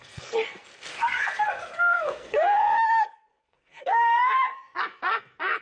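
High-pitched laughter in quick repeated bursts, about three a second, through the second half, after a stretch of voices.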